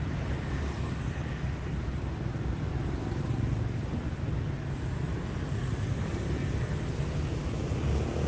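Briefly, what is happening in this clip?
Street traffic with motor scooters passing.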